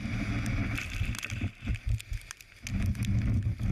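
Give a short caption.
Plastic sled sliding fast over packed snow: a steady scraping hiss of the sled on the snow.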